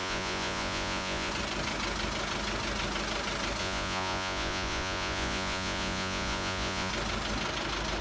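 A crane truck's diesel engine idling steadily, an even, unchanging run.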